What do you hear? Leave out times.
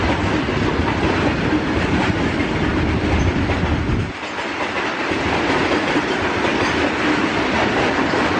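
A long freight train of open-top wagons rolling past close by, with a steady rumble and the clickety-clack of wheels over the rail joints.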